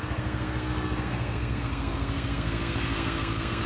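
Yamaha Wolverine RMAX 1000 side-by-side on snow tracks, its engine running steadily with a regular pulsing note as it pushes through deep snow.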